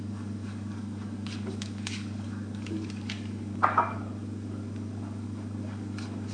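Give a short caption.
Pastry brush dabbing and stroking egg glaze over soft bread dough.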